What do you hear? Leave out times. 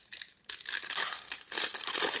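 Foil wrappers of Topps baseball card packs being torn open and crinkled by hand, in repeated bursts of rustling.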